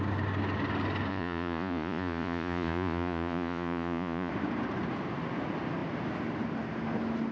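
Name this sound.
freight train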